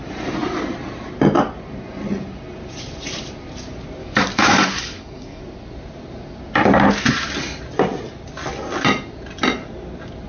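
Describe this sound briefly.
Kitchenware being moved and set down on a granite countertop (ceramic bowls, metal tongs, a foil-lined baking pan): a dozen or so scattered knocks and clinks with short pauses between them.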